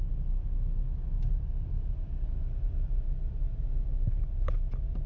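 Car in motion, heard from inside the cabin: a steady low rumble of engine and tyres on the road, with a few short clicks or knocks near the end.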